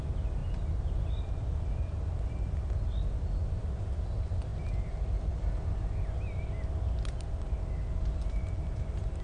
Panovec, Nova Gorica, Slovenija - Tih dan po dežju ob trim stezi v Panovcu
Surprisingly quiet take, some water drops close to the end, birds chirping.
Recorded with H5n + AKG C568 B